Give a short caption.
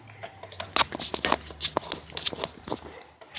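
Irregular sharp clicks and taps of hands working at small metal parts on a pocket bike's engine, some louder than others, with a faint low hum underneath.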